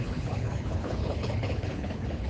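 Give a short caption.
Double-stack intermodal well cars rolling past.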